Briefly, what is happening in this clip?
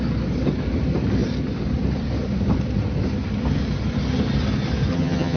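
Pick-up dump truck's engine running and tyre and road noise while driving, heard from inside the cab; the engine note shifts in pitch now and then.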